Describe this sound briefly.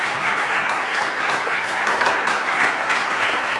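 Audience applauding.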